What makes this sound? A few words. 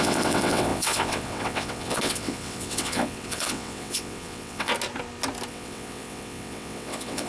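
sewing machine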